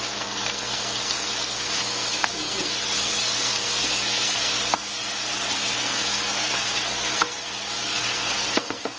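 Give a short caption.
Marinated pork pieces sizzling steadily in hot oil in a nonstick pan with garlic and onion, stirred now and then with a spatula. A faint steady hum sits under the sizzle.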